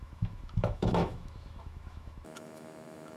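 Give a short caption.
Clicks and light metallic clinks of small screws and a hand screwdriver as the plastic housings of two cordless impact drivers are unscrewed and handled.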